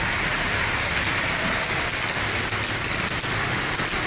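Steady rain falling, a dense even hiss with many small, sharp drop hits scattered through it.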